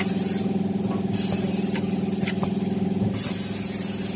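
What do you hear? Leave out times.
Automatic bar-chamfering machine cycling: pneumatic cylinders and grippers clack and vent repeated hissing bursts of compressed air.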